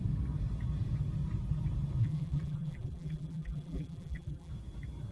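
Car engine and road rumble heard from inside a taxi's cabin as it moves slowly through traffic, with a thump right at the start. A light, regular ticking about three times a second runs under the rumble.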